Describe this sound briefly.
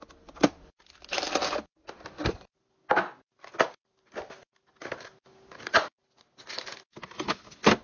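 Plastic packaging and food containers being handled: crinkling and rustling of plastic wrappers, with sharp clicks and knocks as plastic containers, lids and packs are set down and snapped shut.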